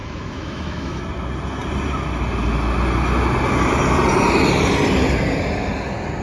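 Low-floor city transit bus driving past: engine and tyre noise builds to its loudest about four and a half seconds in, then fades as it moves away.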